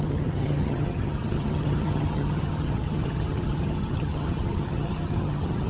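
Small creek running over a shallow riffle, a steady wash of water, with wind rumbling on the microphone.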